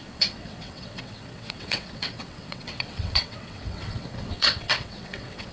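Plastic case of a pocket calculator being handled and snapped back together: a handful of sharp clicks, the loudest two close together near the end.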